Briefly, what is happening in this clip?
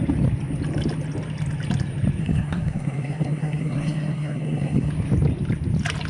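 A steady low hum and wind rumbling on the microphone, with water trickling and splashing a few times as small fish and water are poured from a plastic bucket into a ditch.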